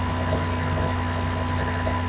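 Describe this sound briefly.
Steady low electrical hum with a faint even hiss and a few fixed tones, unchanging throughout: background noise on the recording with no other event.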